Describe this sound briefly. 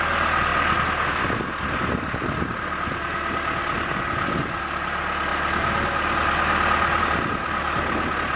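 The John Deere 4045T four-cylinder diesel of a 2003 John Deere 410G backhoe running steadily at low speed, with a steady higher whine above the engine note.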